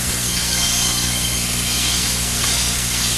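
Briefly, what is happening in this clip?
Steady hiss with a low electrical hum beneath it, the background noise of an old videotape transfer; a few faint ticks in the hiss.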